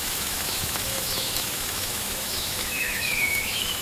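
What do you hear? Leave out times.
Steady rain falling.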